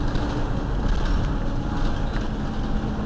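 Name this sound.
bus engine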